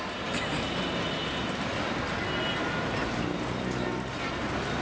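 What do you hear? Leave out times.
Busy road traffic with cars, trucks and motorbikes running, and short vehicle horn toots sounding several times.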